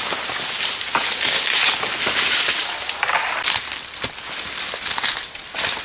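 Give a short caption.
Dry leaf litter and bamboo debris crackling and rustling as someone walks and pushes through a bamboo thicket.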